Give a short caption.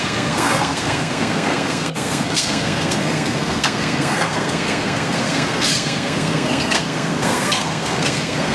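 Loud, steady factory-floor machinery noise: a constant low hum with frequent metallic clanks, short hissing bursts and brief squeals.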